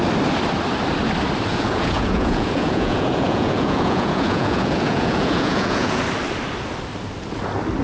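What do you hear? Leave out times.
Small ocean waves breaking and washing up a sandy beach, with wind buffeting the microphone.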